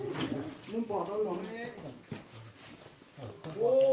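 Men talking in low voices, in short phrases with pauses between them.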